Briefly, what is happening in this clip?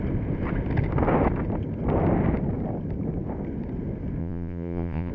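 Mountain bike rattling and clattering over rough ground on a downhill run, with tyre rumble and wind buffeting the microphone, rising in irregular loud surges.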